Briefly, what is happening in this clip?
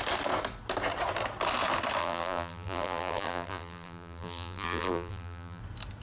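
A figure's cardboard box and clear plastic blister packaging being handled and opened.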